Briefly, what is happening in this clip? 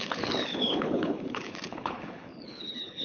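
Wind rushing over a phone microphone on a moving bicycle, with scattered firework pops and crackling throughout.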